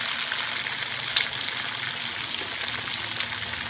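Hot oil in a wok sizzling steadily as spoonfuls of ground pork and tofu mixture deep-fry, with a few sharp crackles, the clearest about one and a half seconds in.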